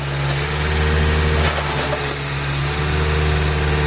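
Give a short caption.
Mini excavator's four-cylinder Kubota 1.5-litre diesel engine running steadily.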